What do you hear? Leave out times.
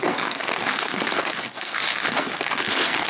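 Black plastic shipping mailer bag crinkling and rustling as hands pull it open around a shoebox.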